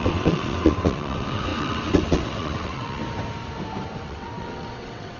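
JR West 521 series four-car electric train pulling away: its wheels clack over rail joints several times in the first couple of seconds as the last cars pass, over a steady whine. The sound then fades as the train moves off.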